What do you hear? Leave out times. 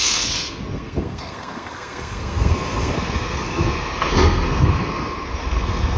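Autocar ACX garbage truck running at low speed.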